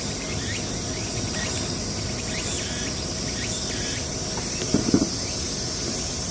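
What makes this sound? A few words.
insects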